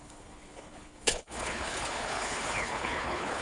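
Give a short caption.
Outdoor street ambience heard while riding a bicycle.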